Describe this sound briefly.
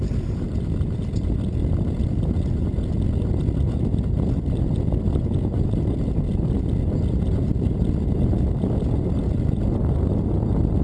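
Steady low rumble of wind buffeting the microphone and tyres rolling on asphalt, heard from a camera riding on a moving bicycle.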